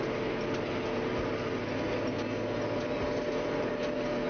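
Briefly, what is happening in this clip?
Self-propelled forage harvester working in grass, heard from inside its cab.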